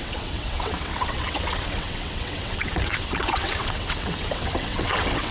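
Kayak paddle strokes in calm water: the blades dip, splash softly and drip, with small clusters of splashes about three seconds in and again near the end, over a low steady rumble.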